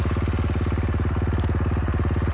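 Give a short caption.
Honda dirt-bike snow bike (ski-and-track conversion) engine riding up, growing louder as it comes closer. Its pitch drops and climbs again a few times.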